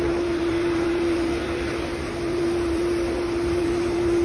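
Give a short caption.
Steady machine hum: one unbroken mid-pitched tone over a low, even rumble and hiss.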